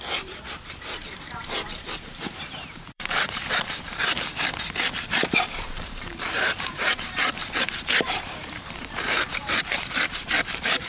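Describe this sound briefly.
Cleaver slicing the thick, knobbly rind off a jackfruit.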